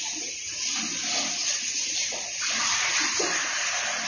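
Kitchen tap running steadily into the sink while dishes are washed.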